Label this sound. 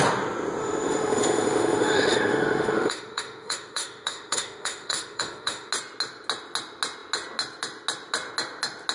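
hammer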